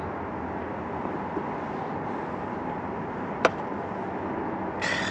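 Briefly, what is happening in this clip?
Steady rushing background noise.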